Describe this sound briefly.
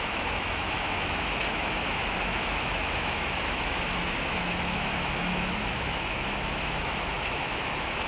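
Heavy rain pouring steadily onto a street and the surfaces around it, an even hiss that does not let up.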